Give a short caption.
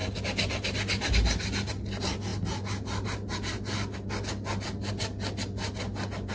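Sandpaper rubbed by hand over the leather toe box of a sneaker. It makes a continuous run of quick back-and-forth scratching strokes that roughen the surface before painting.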